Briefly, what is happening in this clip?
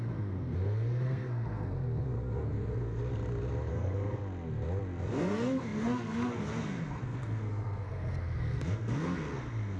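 Snowmobile engine revving up and down over and over as the sled is ridden through deep powder.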